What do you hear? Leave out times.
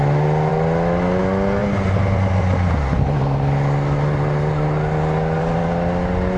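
Yamaha MT-09's three-cylinder engine idling steadily at a standstill.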